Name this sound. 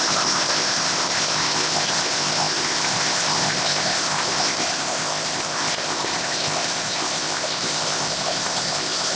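pond water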